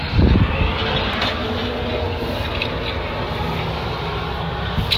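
Detroit Diesel Series 60 12.7-litre diesel engine idling steadily in a semi truck, with a single thump about half a second in.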